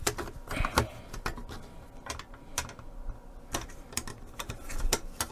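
Plastic model-kit parts clicking and tapping as a thin plastic strip is pressed into place along a model ship's hull section: a string of irregular sharp clicks, a few louder ones near the end.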